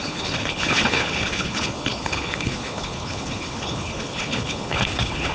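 Light clicks and knocks of a camping chair's aluminium frame poles being fitted and handled: a few scattered early on, then a cluster with a low knock about five seconds in.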